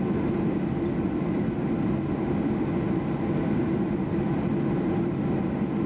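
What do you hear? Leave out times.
Cabin noise inside a Boeing 737-800 taxiing on the ground: the CFM56-7B turbofan engines at idle make a steady low drone, heard through the fuselage.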